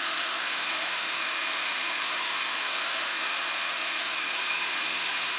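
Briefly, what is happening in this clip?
Upright vacuum cleaner running steadily: an even rush of air with a faint high whine from the motor.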